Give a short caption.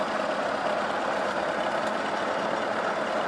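Turbocharged T-40 tractor's diesel engine running steadily while it drives a rear-mounted PTO rotary tiller through the soil.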